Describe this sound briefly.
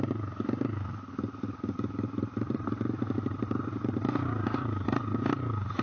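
Small single-cylinder dirt bike engines revving hard and unevenly, pitch sweeping up and down as the throttle is worked under load on a steep, loose dirt climb, with a couple of brief drops in revs.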